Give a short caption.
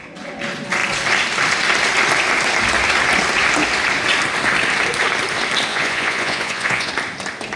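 Theater audience applauding, many hands clapping together.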